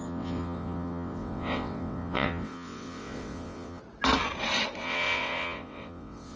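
A ceramic plate with a metal fork on it is set down on a table with a sharp clink about four seconds in, followed by a brief clatter. A fainter click comes just before.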